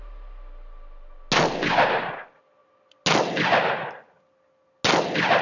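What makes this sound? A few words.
pistol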